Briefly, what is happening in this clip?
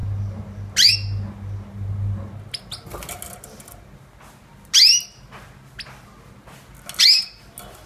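A caged finch giving short, sharp call notes, each falling in pitch.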